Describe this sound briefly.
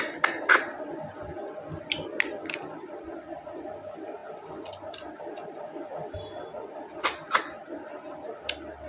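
Close-up eating sounds of a person eating snail curry by hand.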